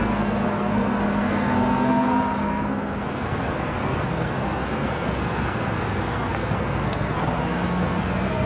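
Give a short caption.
Ferrari F40's twin-turbo V8 accelerating hard away from a standstill.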